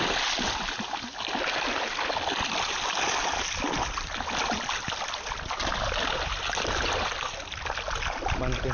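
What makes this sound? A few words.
water splashing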